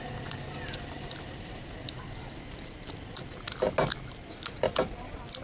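Eating by hand: scattered soft clicks and smacks from chewing and from fingers mixing rice on a metal plate, with a few louder ones close together about three and a half seconds in.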